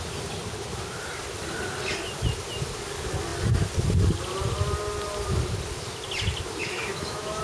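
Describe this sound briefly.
Flying insects buzzing past, each hum rising and falling in pitch as it passes, over the faint ripple of a shallow stream, with a few short bird chirps.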